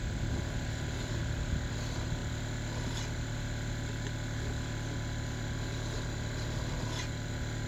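A steady mechanical hum, like a motor running, with a couple of faint short scrapes of a hand file drawn along the rails of a chainsaw bar clamped in a vise.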